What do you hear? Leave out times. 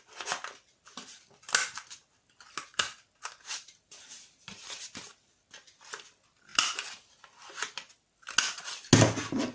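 Handheld corner punch cutting the corners of kraft cardboard cards.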